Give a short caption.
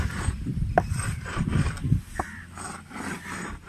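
Charcoal ground by hand on a flat rock with a stone: repeated rasping, scraping strokes as the stone is rubbed back and forth, crushing the charcoal into fine powder.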